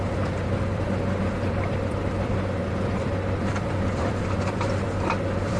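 Steady low hum of a car's idling engine and air conditioning heard inside the cabin. From about three and a half seconds in come faint gulps and soft crinkles of a plastic water bottle as someone drinks.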